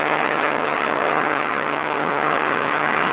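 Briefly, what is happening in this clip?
Jet noise from a formation of Aermacchi MB-339 jet trainers, each with a single Viper turbojet, flying overhead. It is a steady rushing noise that holds at one level.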